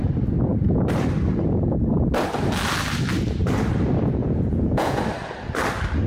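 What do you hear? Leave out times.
Fireworks going off.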